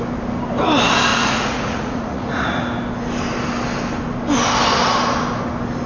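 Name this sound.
breathing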